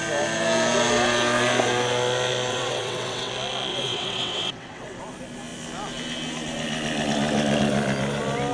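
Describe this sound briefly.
Small engines of radio-controlled model airplanes running as the planes fly, with a steady buzzing note that rises and falls in pitch and loudness.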